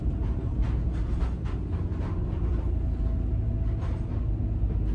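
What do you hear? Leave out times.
Passenger train running: a steady low rumble with rattling and clattering from the wheels and carriage.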